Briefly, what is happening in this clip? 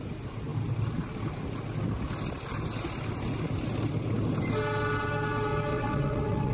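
Diesel locomotive of an Indonesian express passenger train approaching with its engine humming.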